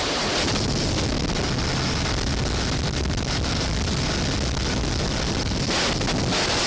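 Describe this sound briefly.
Heavy wind noise buffeting the microphone of a 2005 BMW F650CS motorcycle at highway speed, with the bike's engine and road noise running underneath.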